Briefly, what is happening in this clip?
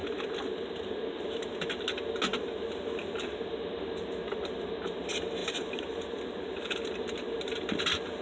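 Steady hum inside a car's cabin.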